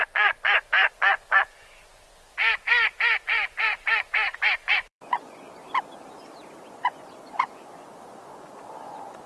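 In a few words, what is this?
duck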